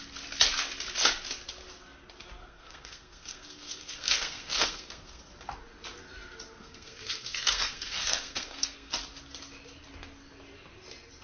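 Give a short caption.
Trading cards being handled.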